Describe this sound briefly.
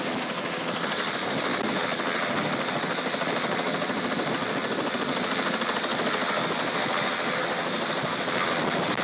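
Helicopter's engine and main rotor running steadily close by while it sits on the ground on its helipad, not yet lifted off.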